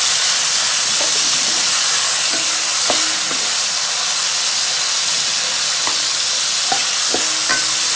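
Stir-fry sizzling steadily in a hot wok as the chopped kailan stems and garlic in sauce are tossed with a wooden spatula, with a few brief clicks and scrapes of the spatula against the wok.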